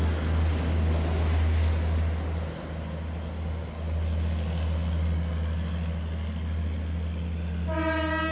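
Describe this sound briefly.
Sperry Rail Service rail-testing car SRS128 on the move: a horn blast cuts off just as the clip begins.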